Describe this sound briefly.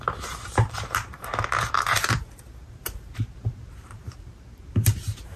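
Sticker being peeled off a glossy sticker sheet: faint crackly rustling with small ticks.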